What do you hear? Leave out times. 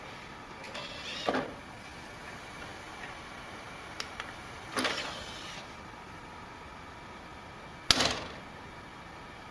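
A desktop computer's optical drive tray working.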